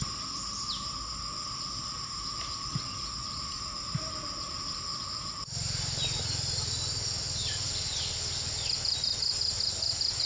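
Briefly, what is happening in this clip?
Insects trilling in a steady, high-pitched chorus.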